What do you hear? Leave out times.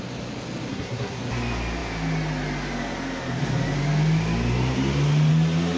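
Opel Corsa C GSi's 1.8-litre four-cylinder engine doing a full-load dyno pull, its tyres driving the chassis dynamometer rollers.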